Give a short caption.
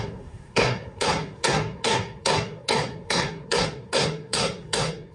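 Hammer blows on steel in a truck's front suspension, each with a short metallic ring, driving out a part that is staked in place.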